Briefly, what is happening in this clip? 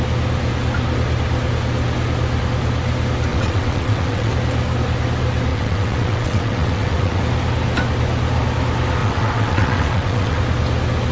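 A steady low hum with a faint even tone above it, unchanging throughout.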